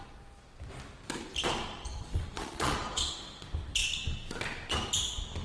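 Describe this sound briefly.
Squash rally on a glass court: sharp smacks of racquets striking the ball and the ball hitting the walls and floor, with shoe squeaks on the court.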